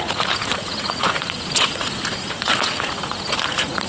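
Footsteps on a gravel path: an irregular series of short crunches and scuffs of shoes and small paws on loose stones.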